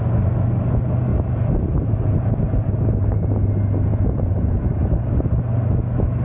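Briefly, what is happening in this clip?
Motorcycle engine running at a steady cruise, with wind noise buffeting the microphone.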